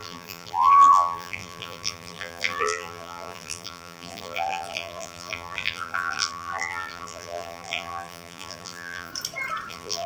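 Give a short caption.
Rain falling on wet paving stones and splashing into a puddle: a dense, irregular patter of sharp drop ticks and small plops over a steady hiss.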